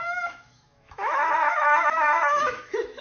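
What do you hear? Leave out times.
Husky howling.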